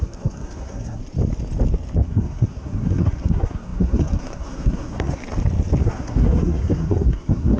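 Wind buffeting the microphone of a bike-mounted camera while a mountain bike rides over a dirt trail. There is a continuous low rumble, and many short knocks and rattles as the bike jolts over the ground.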